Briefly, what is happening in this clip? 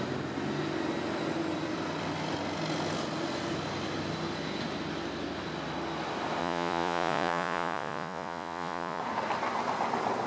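City street traffic.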